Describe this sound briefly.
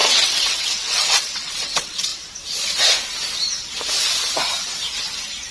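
Nylon hammock fabric rustling and swishing in several short bursts as a person sits down into it and leans back, with a few light ticks in between.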